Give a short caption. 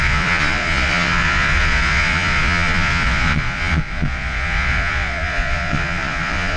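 Skis hissing and scraping over spring snow during a downhill run.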